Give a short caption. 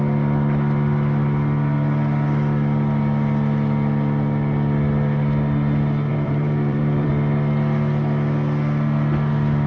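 Outboard motor of a wooden boat running steadily at cruising speed, its pitch unchanging, with water rushing along the hull.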